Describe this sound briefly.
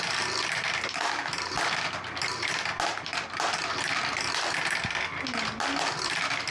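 Small plastic balls clattering and rattling through a Lego Great Ball Contraption ferris-wheel module in a dense, continuous run of clicks. It starts abruptly as a load of balls is poured in.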